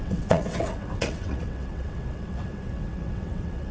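A utensil knocking twice against a metal cooking pot, about two-thirds of a second apart, as marshmallow fluff is scraped off into it, over a low steady hum.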